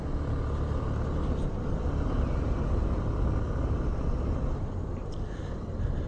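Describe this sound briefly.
Motorcycle climbing uphill, its engine held at high revs and labouring, under a steady low rumble of wind on the microphone. The rider puts the loss of power down to the thin mountain air starving the engine.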